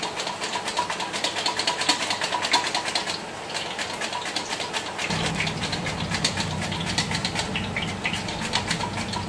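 Raw banana slices sizzling and crackling as they fry in hot oil in a steel kadhai, with more slices being cut straight into the oil from a hand slicer. A low hum joins about five seconds in.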